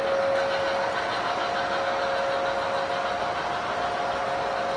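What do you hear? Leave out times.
Several model trains running together on a large layout: a steady rolling rumble of wheels on track with a constant motor whine.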